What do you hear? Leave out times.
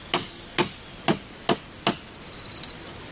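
Machete blade chopping into a green bamboo pole resting on a log.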